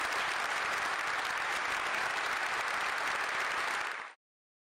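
Audience applauding loudly; the clapping cuts off abruptly about four seconds in.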